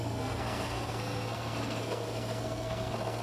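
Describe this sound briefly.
D5600 horizontal belt-feed grinder's diesel engine running steadily under load as it grinds yard waste and brush, a loud continuous deep hum, with a Cat 262D skid steer working alongside to feed it.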